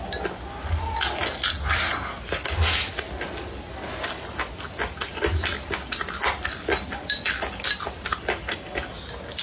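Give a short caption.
Close-miked eating: chopsticks clicking and scraping against a ceramic bowl while a mouthful of braised pork ribs, rice and greens is chewed. The clicks are short and irregular and keep coming throughout.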